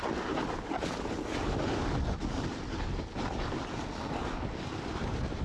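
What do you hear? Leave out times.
A fat bike riding over packed snow, with wind rushing on the microphone and frequent knocks and rattles from the bike over bumps.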